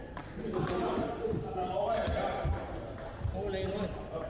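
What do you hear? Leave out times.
Table tennis balls clicking off bats and tables at several tables, irregular sharp ticks ringing in a large hall, over people's voices.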